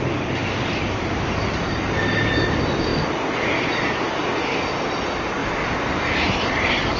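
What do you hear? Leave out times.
Air-smoothed Bulleid Battle of Britain class steam locomotive 34067 'Tangmere' drawing its train of coaches away: a steady wash of train noise with no distinct exhaust beat.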